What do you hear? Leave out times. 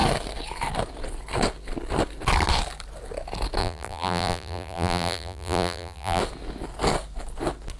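Close-miked biting and chewing of hard freezer frost chunks.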